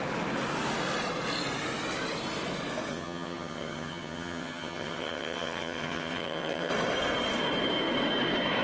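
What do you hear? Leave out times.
Jet engines of a Citilink Airbus A320 at takeoff thrust as the airliner accelerates down the runway and climbs out.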